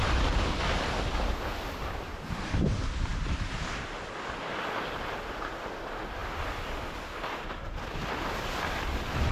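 Wind rushing over the camera microphone and the hiss of skis carving on packed snow during a downhill run, louder at the start and end and easing off in the middle. A single thump about two and a half seconds in.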